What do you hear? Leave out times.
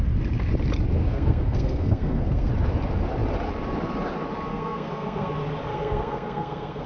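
Mountain bike ridden fast down a rough dirt-and-grass trail: wind buffeting the camera microphone, tyres on dirt, and the bike's frame and chain rattling and knocking over bumps.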